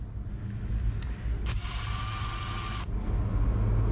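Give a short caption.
Cordless drill-driver backing out the screws of a brush cutter's clutch housing.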